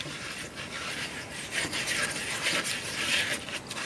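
A brush scrubbing and scraping around the inside of a paint bucket, washing it out with turpentine oil: irregular rubbing and scraping strokes.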